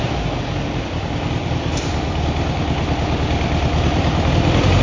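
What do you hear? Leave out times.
Air-cooled VW flat-four engine with twin carburetors running through a stainless steel SS143 Super Sport exhaust: idling.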